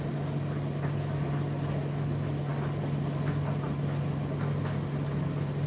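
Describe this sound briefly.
Indesit IDC8T3 condenser tumble dryer running steadily: a constant low motor hum over the rumble of the turning drum, with a few light taps now and then.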